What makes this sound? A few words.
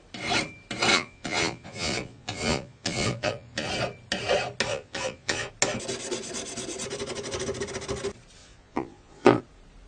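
hand file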